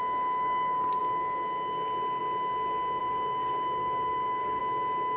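Steady 1 kHz test tone from a valve (tube) amplifier in triode mode with negative feedback, driven into saturation at about 10% distortion. The tone carries a row of overtones up to the eighth.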